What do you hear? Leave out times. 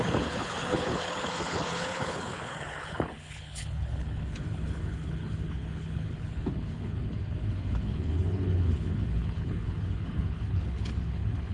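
Tractor engine running as the tractor drives off.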